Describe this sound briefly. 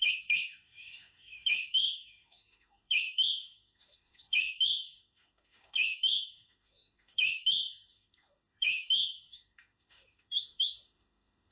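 A caged female quail calling over and over.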